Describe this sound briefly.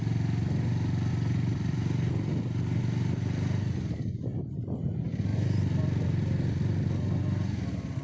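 Motorcycle engine running while riding, its note rising and falling with the throttle over steady road noise.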